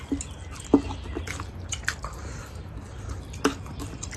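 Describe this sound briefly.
Close-up eating sounds of jjajangmyeon black bean noodles: wet slurping and chewing, with many short sharp clicks of metal forks and spoons against plates.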